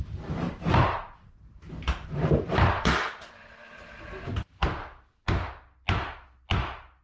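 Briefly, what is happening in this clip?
Hammer blows knocking wooden floorboards into place.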